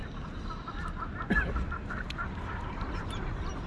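Birds calling in the background: a run of short chirping calls, and one call that falls in pitch about one and a half seconds in, over a steady low rumble.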